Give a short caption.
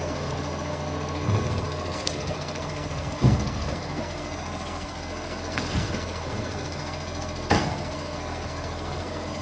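Garbage truck engine running steadily.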